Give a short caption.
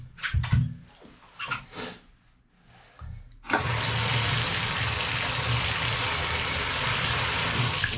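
Irregular knocks and clatter of items being handled in a bathtub.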